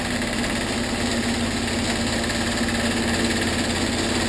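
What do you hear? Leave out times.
Vertical milling machine spindle running steadily.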